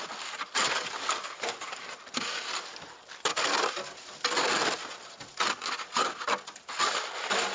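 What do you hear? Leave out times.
Snow shovel digging into and scraping packed snow, an irregular run of crunches and scrapes as heavy snow is cleared off a vehicle's roof and hood.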